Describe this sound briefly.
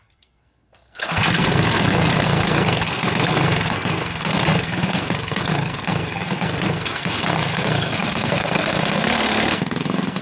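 Harbor Freight Predator 212 single-cylinder four-stroke engine on a mini bike running loud, with rapid firing pulses.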